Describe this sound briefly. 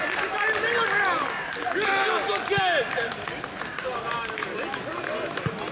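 Several voices shouting and calling out over each other in celebration of a goal.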